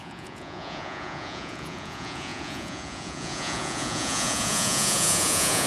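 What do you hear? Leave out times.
Twin-engine jet airliner passing low overhead on landing approach with its gear down.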